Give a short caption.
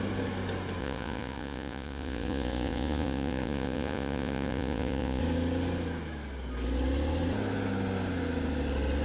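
Caterpillar D6R XL bulldozer's diesel engine working under load.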